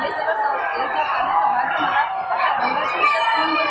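Speech only: a woman talking into a handheld microphone, with the chatter of other voices behind her.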